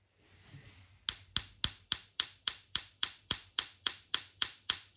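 Tesla coil firing in a run of sharp, evenly spaced electric snaps, nearly four a second, each dying away quickly. The snaps start about a second in, after a faint hiss.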